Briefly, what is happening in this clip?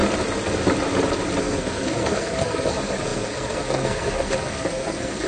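Water pouring from a jug in a steady, splashing stream, slowly getting quieter as it goes.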